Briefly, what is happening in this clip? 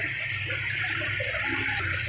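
Water splashing steadily into a live-fish holding tank, an even rushing hiss.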